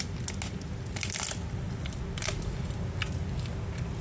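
Plastic food packaging being handled: a few crinkles and clicks in the first two and a half seconds, then only faint room hum.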